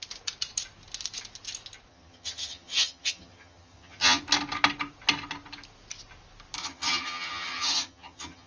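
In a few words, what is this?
metal clamps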